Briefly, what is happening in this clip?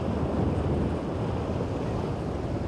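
Outboard engines of a center-console boat running at speed, a steady low drone under rushing water and wind buffeting the microphone.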